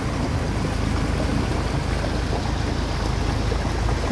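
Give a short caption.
Steady rushing noise of a car driving through heavy rain, heard from inside the car: hiss of rain and wet road over a low rumble.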